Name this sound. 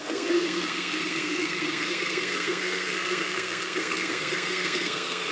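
blender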